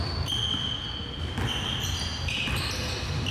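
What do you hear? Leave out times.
Basketball game in play: the ball bouncing on the court and sneakers giving many short high squeaks, over a steady low rumble of the hall.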